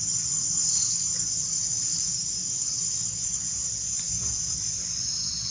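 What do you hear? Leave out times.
A dense chorus of insects buzzing at a high pitch.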